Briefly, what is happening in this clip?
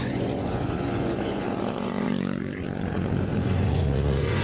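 Monkey-style mini motorcycles riding past one after another, each engine note dropping in pitch as it goes by.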